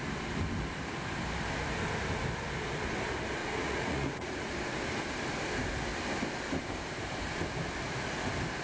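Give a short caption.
Inside a moving 81-765.2 metro car: steady running noise of the train, wheels rumbling on the rails, with no break or change in loudness.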